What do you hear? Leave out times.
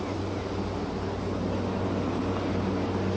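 Steady hum of an electric commuter train standing still at a station platform, its onboard equipment running.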